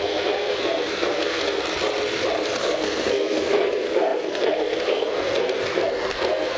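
Lionel model train running on its track: a steady rumble and whir of the wheels and motor, with light ticking as the cars pass close by about halfway through.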